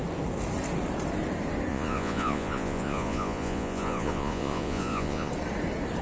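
Birds chirping: a scatter of short, squeaky call notes, busiest in the middle, over a steady low background noise.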